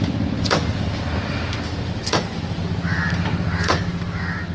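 Hero Honda motorcycle engine idling with a steady low hum. Three sharp clicks come about a second and a half apart over it, with faint crow calls behind.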